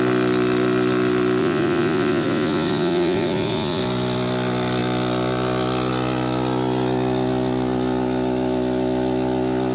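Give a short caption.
Motorcycle engine held at high, steady revs while the rear tyre spins in a burnout.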